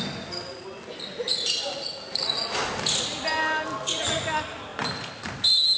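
Basketball game sounds in a gym: a ball bouncing on the hardwood court, sneakers squeaking in short high chirps, and voices echoing in the large hall.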